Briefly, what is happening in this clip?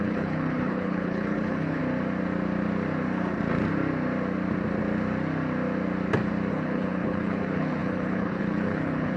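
Pressure washer's small engine running steadily at constant speed.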